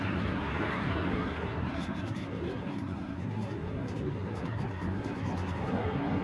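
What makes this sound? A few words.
marker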